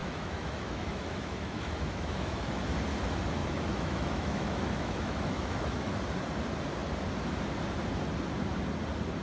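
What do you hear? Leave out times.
Sea surf breaking on a sandy beach: a steady rush of waves that swells and eases slowly.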